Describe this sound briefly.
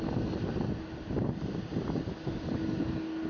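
Jet engines of a Boeing 777 airliner at taxi idle: a steady hum with a held whine, with wind buffeting the microphone in irregular gusts.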